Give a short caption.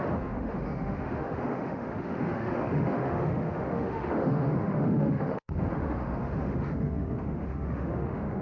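Movie stunt car crashes: a loud, dense roar of cars slamming, rolling and tumbling.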